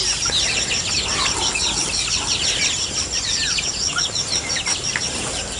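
A flock of young chickens peeping, many short falling chirps overlapping without a break. A steady high pulsing at about four beats a second runs underneath.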